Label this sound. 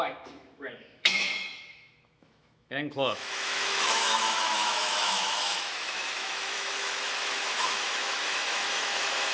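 sledgehammer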